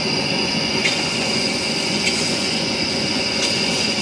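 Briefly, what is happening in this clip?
Strips of five-layer pork belly sizzling on a hot griddle pan over a portable gas burner.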